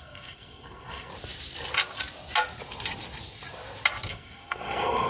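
Metal spanner working the bolts on an EGR pipe flange: a few sharp metallic clicks and taps, with some rubbing and scraping between them, as the pipe is tightened back up.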